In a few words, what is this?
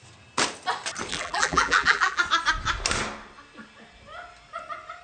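laughter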